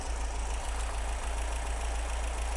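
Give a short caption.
MGB's 1.8-litre B-series four-cylinder engine idling steadily on twin SU carburetors while the carburetors are being balanced.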